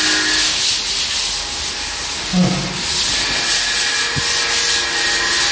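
Sandpaper rubbed by hand back and forth over a plastered wall, smoothing it for paint: a scratchy hiss that swells and fades with each stroke. One brief low sound about two seconds in.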